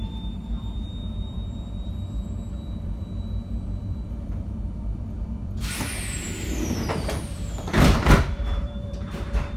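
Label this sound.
tram door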